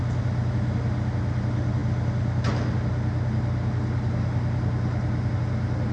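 Diesel engine of a 100-ton mobile crane running steadily while holding a suspended load, a constant low drone. A single sharp knock about two and a half seconds in.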